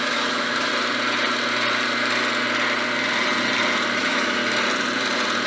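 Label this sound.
milling machine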